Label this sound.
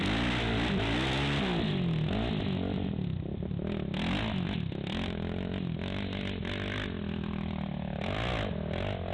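ATV engine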